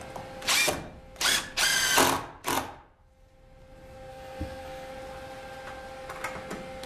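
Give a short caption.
Power drill with a countersink bit boring into a wooden rail.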